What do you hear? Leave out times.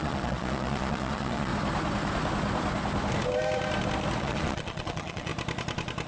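Antique tractor engines running steadily in a series of short clips.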